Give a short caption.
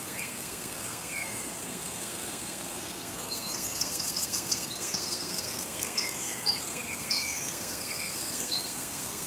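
Insects chirping in short, high-pitched trains over faint outdoor hiss.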